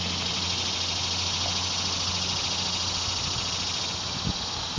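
A steady high-pitched buzzing chorus of insects. Under it is the low drone of a distant approaching diesel freight train, led by a GE ES40DC locomotive. A couple of low thumps come near the end.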